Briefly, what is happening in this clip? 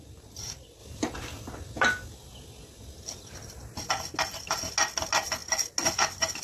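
Whole spice seeds, mustard among them, being stirred with a steel spoon as they dry-roast in a nonstick frying pan.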